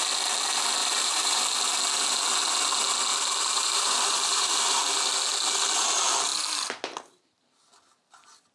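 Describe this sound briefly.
Einhell GE-PS 18/15 Li BL cordless brushless pruning chainsaw with a 15 cm bar cutting through a squared timber beam along a marked line.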